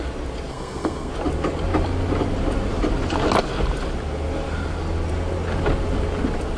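Jeep engine rumbling at low revs as it crawls up a rocky trail in four-wheel-drive low, with scattered creaks and knocks from the vehicle working over the rock and one sharp knock about halfway through.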